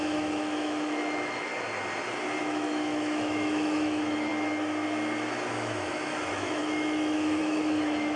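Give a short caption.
1991 Kenmore heavy-duty twin-fan upright vacuum cleaner running steadily while pushed back and forth over carpet, a constant motor hum with a steady whine over the airflow. It is fitted with a bad drive belt, which the owner thinks may be one that is too large.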